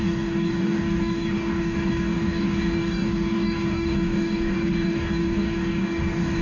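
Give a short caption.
Electric blower feeding air to a pan forge, running with a steady hum.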